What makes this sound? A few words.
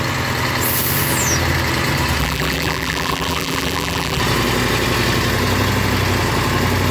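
truck engine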